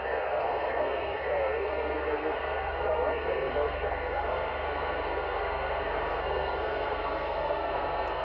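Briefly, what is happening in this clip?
CB radio speaker on lower-sideband receive: a steady rush of band static.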